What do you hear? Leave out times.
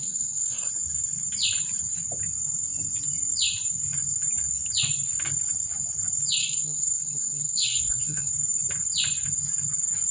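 A steady, high-pitched insect drone.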